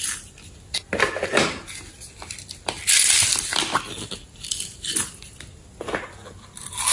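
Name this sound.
glitter pouring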